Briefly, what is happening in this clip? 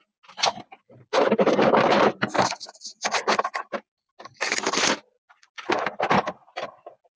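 Plastic front cover of a Samsung wall-mounted split air conditioner being unclipped and lifted off.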